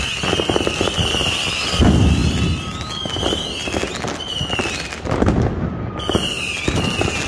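Fireworks going off in quick succession: dense crackling pops and bangs, with a few deeper heavy bangs. Over them, high whistles each fall slightly in pitch, repeating about once a second.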